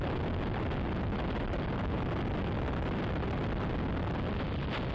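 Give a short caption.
Loud, steady rushing noise on the audio channel of a Bixler 2 FPV plane's analog video link in flight.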